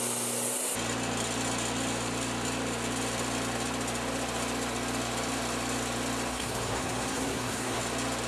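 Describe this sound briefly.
Wood-Mizer portable band sawmill running, its engine droning steadily under the dense hiss of the band blade sawing through a log.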